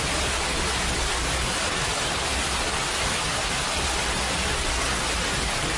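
Steady, even hiss across the whole range, with no distinct eating sounds standing out from it. It cuts out for an instant just after the start.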